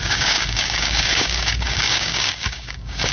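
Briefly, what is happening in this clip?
Bubble wrap and a thin clear plastic bag crinkling and rustling as they are pulled open by hand, in a run of fine crackles.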